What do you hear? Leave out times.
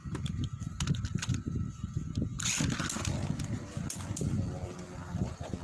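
Two Metal Fight Beyblades, L-Drago Destroy F:D and Diablo Nemesis X:D, are launched into the stadium one after the other. Each launch is a short rasping burst.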